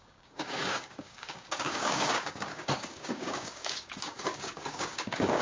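Cardboard box and its packaging being opened by hand: irregular rustling, scraping and crinkling that starts about half a second in.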